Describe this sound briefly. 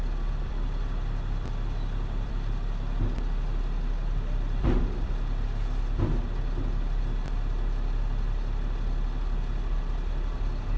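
Heavy machine's engine idling steadily, heard from inside its cab.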